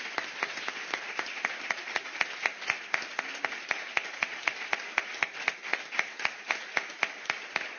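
Audience applauding after a speech, with sharper claps standing out in a steady, even beat of about three a second.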